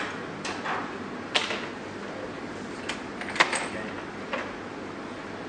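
A bristle paintbrush scratching over paper taped to a drawing board in about seven short strokes, the firmest at the start and about three and a half seconds in, over a steady low room hum.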